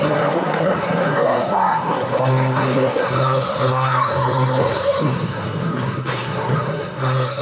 Manlleu, Barcelona, España - Revetlla de Sant joan